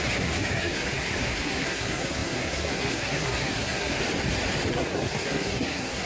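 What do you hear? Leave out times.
Wind buffeting the microphone in uneven gusts over a steady rushing hiss of falling water.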